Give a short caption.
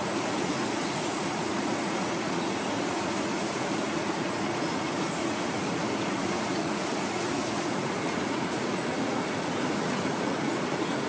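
Industrial nut roasting machine running: a loud, steady, dense mechanical rattle with a faint whine.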